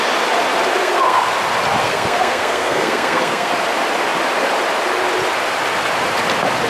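A steady, even rushing noise with a few faint short tones over it. No regular bell strokes stand out.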